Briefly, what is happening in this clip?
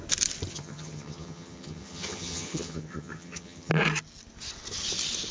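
Irregular knocks, scrapes and rustling as a camouflage-netted kayak and its paddle push through branches and brush in flooded timber, with several louder knocks scattered through.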